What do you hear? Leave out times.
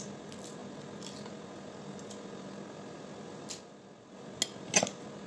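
Crab shells cracking and snapping under the fingers.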